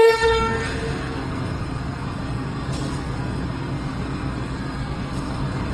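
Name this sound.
truck engine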